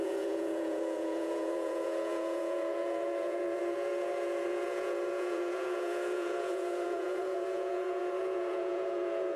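Steam whistle of JNR Class C56 steam locomotive C56 160 sounding one long, loud, steady blast.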